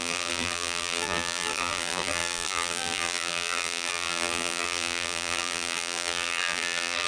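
Chicken and onion masala frying in a stainless steel pressure cooker, sizzling while a metal spoon stirs and scrapes the pan. The spoon clinks sharply against the pot about one and a half seconds in and again a second later, and the stirring stops near the end.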